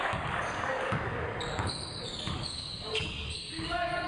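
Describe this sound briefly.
Basketball being dribbled and bounced on a gymnasium's hardwood court, with players and onlookers calling out throughout.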